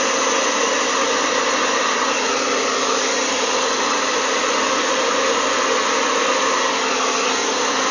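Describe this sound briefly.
Handheld hair dryer running steadily: a constant rush of air with a low motor hum, blowing wet pouring paint out across a canvas.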